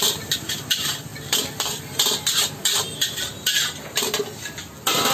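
Metal ladle scraping and clanking against an iron wok as fried rice is stirred and tossed over a high gas flame, in quick irregular strokes.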